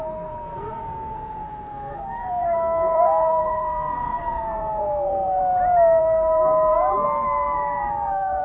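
A pack of wolves howling in chorus: several long howls overlap, each gliding slowly up and down in pitch, with short quick rising calls in between.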